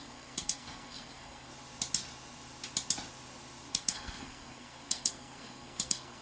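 Computer mouse button clicking, a quick double tick about once a second, as cut regions of a 3D model are selected and removed one after another. A low steady hum runs underneath.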